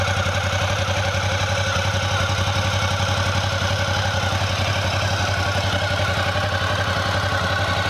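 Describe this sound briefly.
Ducati GT1000 Classic's air-cooled L-twin idling steadily through its original Ducati exhaust, with an even, unchanging beat and a not so sporty tone.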